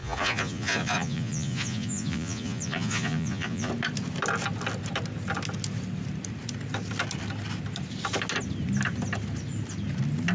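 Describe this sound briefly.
Pneumatic air ratchet run in three short bursts while loosening engine mount bolts, among light metallic clicks and rattles from the tools and bolts being handled.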